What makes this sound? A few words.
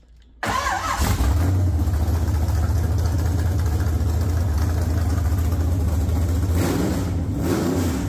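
V8 engine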